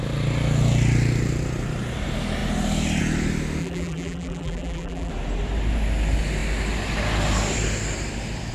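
Small motorcycles passing close one after another, each engine note falling in pitch as it goes by. The loudest pass comes about half a second in. Another vehicle passes with a deeper, lower sound from about five and a half to seven and a half seconds in.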